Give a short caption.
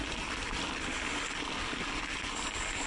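Bicycle tyres rolling over a rough gravel and potholed lane, a steady low rumble with scattered clicks and rattles.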